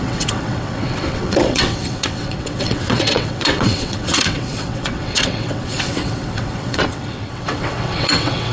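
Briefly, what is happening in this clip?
Scattered clicks and knocks of hands and tools working hose clamps and fittings while radiator hoses and transmission cooler lines are reconnected to a radiator, over a steady low hum.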